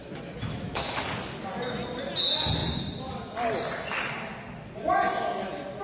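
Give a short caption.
Basketball game in an echoing gym: a ball bouncing on the hardwood floor among the thuds of play, with spectators' voices and calls and a few short high squeaks.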